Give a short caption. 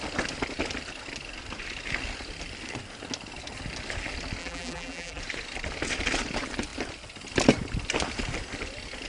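Mountain bike riding down a rough trail: tyres rolling over dirt and rock with constant knocks and rattles from the bike.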